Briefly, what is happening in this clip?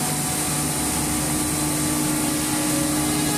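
Plastic film pelletizing line running in operation: the extruder's electric drive motor and gearbox make a steady mechanical drone with a few held tones over a loud hiss.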